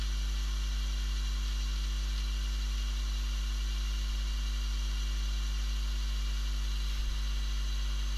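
Steady electrical mains hum, with a constant hiss above it. There is a light knock about seven seconds in.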